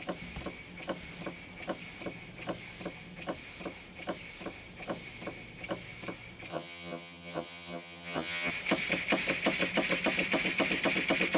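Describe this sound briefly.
Brass overhead-crank model steam engine running on compressed air: a steady rhythm of exhaust puffs with a hiss.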